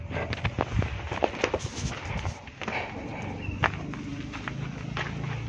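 A person's footsteps on dry, leaf-strewn dirt, with irregular scuffs and light knocks from the phone being handled, after one sharp knock at the start.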